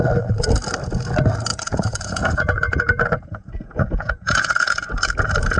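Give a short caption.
Underwater recording of a 4-inch gold suction dredge at work: a steady drone from its engine and pump carried through the water.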